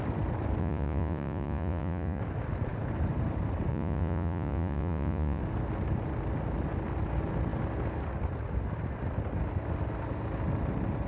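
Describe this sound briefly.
Small gasoline engine of a motorized chopper bicycle running steadily under way through its fiber-packed muffler, with wind rushing over the handlebar camera.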